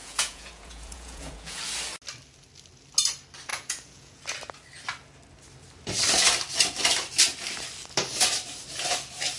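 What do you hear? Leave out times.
Metal drawer runners and cabinet parts being handled: repeated clinks, clatters and knocks of metal on metal and on the cabinet base.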